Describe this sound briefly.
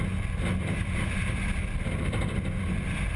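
A 1951 Packard's straight-eight engine running, a steady low rumble heavily mixed with wind buffeting the outside-mounted camera's microphone.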